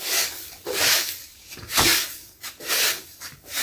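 Plastic-bristled broom sweeping grass clippings off wooden planks, five brisk strokes about one a second.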